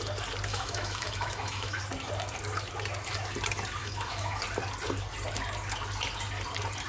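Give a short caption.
Kitchen cooking noise: a steady watery hiss over a low hum, with a few sharp clanks of utensils on cookware.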